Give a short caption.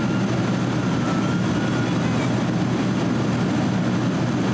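Steady in-flight cabin noise of a Boeing 767-300 heard from a window seat over the wing: the even, low roar of the turbofan engines and rushing airflow, with a deep hum underneath.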